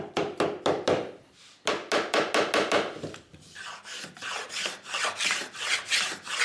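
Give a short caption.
A soft-faced mallet taps a spalted beech board into a jig in two quick runs of knocks.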